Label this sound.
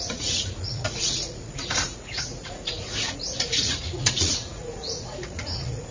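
whetstone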